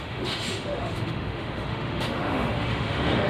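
Indistinct background voices over a low, steady mechanical rumble, with a few sharp knocks.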